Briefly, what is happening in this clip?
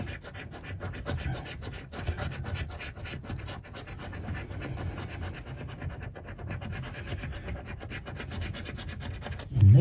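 A coin scratching the scratch-off coating from a Money Spinner scratchcard in quick, repeated strokes.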